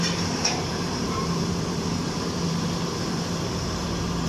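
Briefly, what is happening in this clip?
Sumitomo SH210 excavator's diesel engine running steadily at a constant pitch.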